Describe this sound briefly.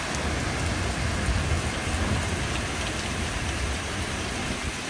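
Heavy rain pouring down onto open lake water: a steady, dense hiss with a low rumble underneath.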